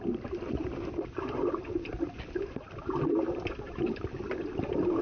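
Water sloshing and gurgling around a camera filmed underwater, an uneven churning with scattered small clicks.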